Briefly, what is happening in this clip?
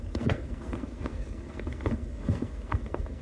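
A black sponge squeezed by hand in soapy rinse water, giving irregular wet squelches and sloshes.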